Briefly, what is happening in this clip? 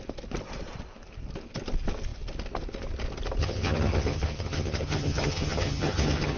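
Electric mountain bike riding down a rough trail: tyres crunching over dry leaves and stones, with frequent knocks and rattles from the bike and a low rumble.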